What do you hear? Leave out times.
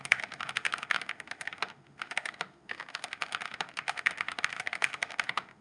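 Fast, continuous typing on a Tecware Phantom Elite full-size mechanical keyboard.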